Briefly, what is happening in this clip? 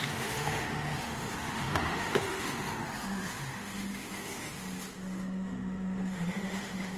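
An engine running steadily, its hum stepping up in pitch a couple of times.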